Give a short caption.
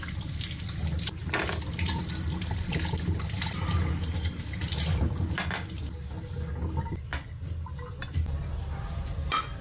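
Tap water running in a kitchen sink as mangoes are rinsed under it, with a few knocks of fruit and dishes.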